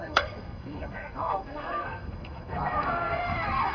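A softball bat striking a pitched ball: one sharp crack about half a second in. It is followed by many high voices of spectators and players shouting and cheering, which grow louder near the end.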